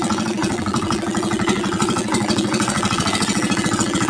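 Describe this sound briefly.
Outrigger fishing boat's engine running steadily under way, its pitch holding even with no change in speed.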